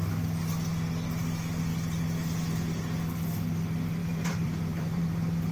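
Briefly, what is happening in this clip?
A steady low hum from a small motor or electrical source.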